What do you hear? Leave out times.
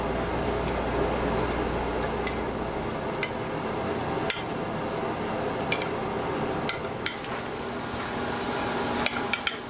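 Spatula spreading thick vanilla custard over vanilla wafers in a glass baking dish: continuous wet scraping and smoothing, with a few short clicks of the spatula against the glass.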